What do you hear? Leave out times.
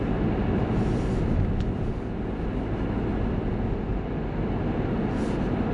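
Car driving along at steady speed: a constant low rumble of tyres and engine heard from inside the cabin, with a few faint short hisses.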